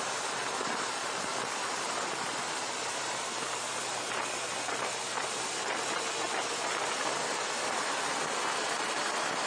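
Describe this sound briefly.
Steady wind and road rush over the microphone of a camera mounted on a BMW adventure motorcycle under way, with a faint engine hum underneath.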